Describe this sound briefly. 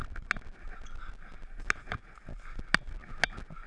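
Head-strapped action camera jostled by the wearer's walking.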